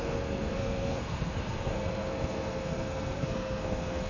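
2016 Yamaha R1's inline-four running at a steady cruise under heavy wind rush on the microphone. The engine's steady note drops out a little over a second in and comes back about half a second later.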